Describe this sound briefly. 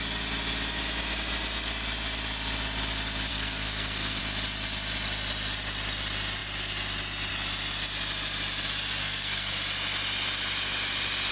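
Three-cylinder diesel engine of a trailer-mounted air compressor running steadily at idle, with a steady hiss over the low engine note.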